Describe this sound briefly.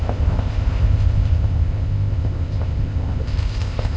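Jeep engine running steadily at low speed as the vehicle crawls along a rocky dirt trail.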